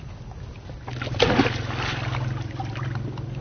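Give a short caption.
Macaques splashing and sloshing in shallow pond water.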